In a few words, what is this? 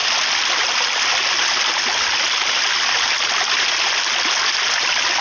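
waterfall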